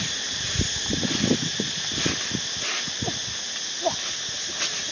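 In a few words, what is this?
footsteps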